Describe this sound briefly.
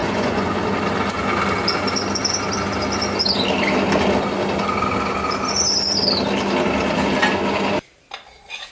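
Electric drill running steadily as a twist bit bores the tang hole into a laminated wooden knife-handle block.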